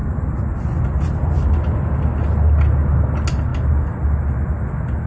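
A few faint, sharp clicks of small metal parts being handled as a motorcycle turn signal's mounting nut is threaded on by hand, over a steady low rumble that swells slightly in the middle.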